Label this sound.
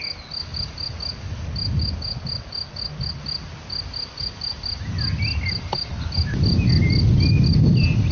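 cricket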